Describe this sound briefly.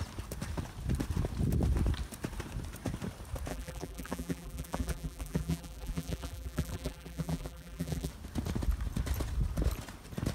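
Hoofbeats of a horse cantering on arena sand.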